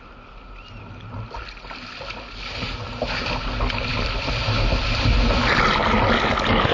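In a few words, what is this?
surf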